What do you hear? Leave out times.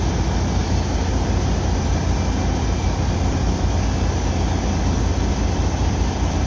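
Car ferry's engine running steadily under way: a continuous low drone with an even hiss over it.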